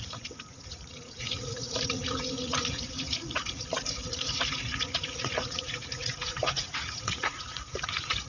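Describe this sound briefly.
Water from a garden hose splashing and dripping onto a bonsai's rock and roots as they are washed by hand, with many small splashes.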